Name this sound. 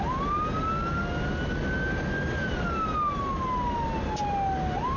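siren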